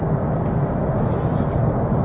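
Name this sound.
volcano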